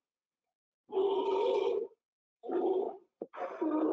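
Polar bear cubs crying to be fed, played back from a video: three hoarse calls, each a second or less, the first about a second in and the last near the end.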